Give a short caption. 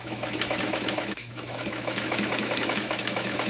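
Singer electric sewing machine stitching the layers of a fabric bag: a steady motor hum with a rapid, even ticking of the needle.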